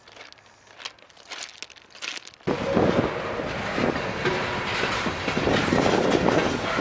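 Freight train's hopper cars rolling past, steel wheels running over the rails. It comes in suddenly about two and a half seconds in after a stretch of faint crackling, and drops to a quieter steady rolling near the end.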